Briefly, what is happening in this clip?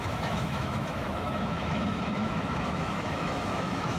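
Steam train hauled by LBSC A1X Terrier tank engine 32670 passing close by: wheels clicking over the rail joints with a steady rumble as the carriages roll past.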